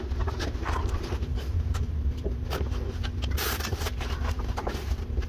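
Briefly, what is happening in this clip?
Plastic drywall knife spreading and scraping joint compound onto a ceiling patch: irregular soft scrapes broken by sharp clicks and taps as the knife is slapped on and lifted off. A faint steady hum runs underneath.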